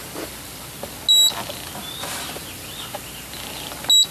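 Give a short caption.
Feniex 4200 emergency-light controller beeping as its buttons are pressed.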